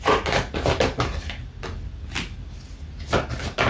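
A deck of oracle cards being shuffled by hand, faint: a quick run of short card strokes in the first second, then single strokes about two and a half and three and a half seconds in.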